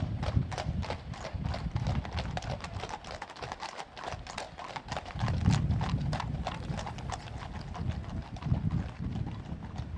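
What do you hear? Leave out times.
Several horses' hooves clip-clopping at a trot on a wet tarmac road, many quick strikes overlapping. A low rumble comes and goes underneath.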